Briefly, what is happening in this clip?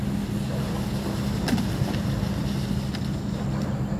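A steady low mechanical hum, like a motor running, over a noisy background.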